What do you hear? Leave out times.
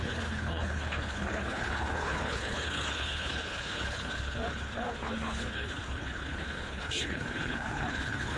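Outdoor street noise: a steady low engine rumble from vehicles, with short horn toots early on and voices in the background.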